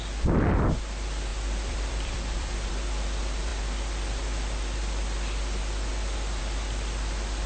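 Steady hiss over a low hum, with no speech. A short burst of noise sounds once, about half a second in.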